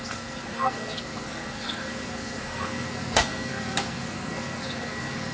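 RipStick caster board rolling on a concrete driveway, with one sharp click a little over halfway through.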